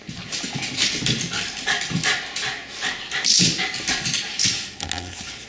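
Jack Russell terriers begging for steak, making a string of short, scattered whimpers and breaths, with one louder breathy puff about three seconds in.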